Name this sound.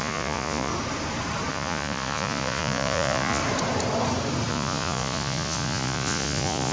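rooster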